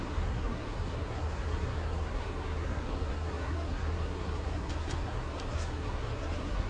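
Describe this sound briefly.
Steady airflow and engine noise on the flight deck of a Boeing 737-800 climbing out after takeoff, with a constant deep rumble underneath.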